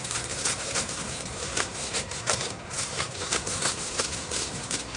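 Padded plastic mailer crinkling and tearing as it is pulled open by hand: a continuous run of faint, irregular crackles and rustles.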